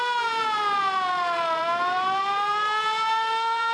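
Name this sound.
siren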